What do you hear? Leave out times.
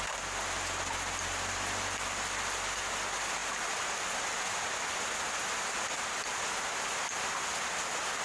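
Heavy rain falling, a steady hiss with no let-up, with a few faint clicks from the brake caliper and pads being handled.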